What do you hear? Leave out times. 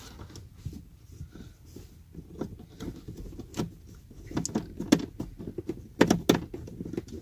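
Plastic dashboard trim of a 1998–2002 Honda Accord being worked loose with a hand pry tool: scattered clicks, taps and scrapes.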